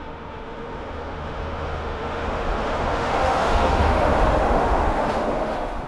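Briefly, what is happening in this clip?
Kenworth road trains' heavy diesel engines pulling away and passing close by, their engine note rising and falling as they work up through the gears. Several passes follow one another, broken by abrupt cuts.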